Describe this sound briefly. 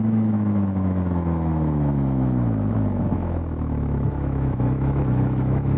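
BMW R1250 GS Adventure's 1254 cc boxer twin engine under hard riding. The revs climb under acceleration and fall away off the throttle, over and over, with a few sudden drops in pitch at gear changes.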